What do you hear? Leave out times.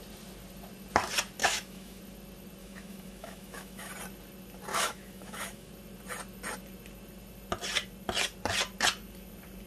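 Palette knife scraping and tapping paint onto a canvas and palette.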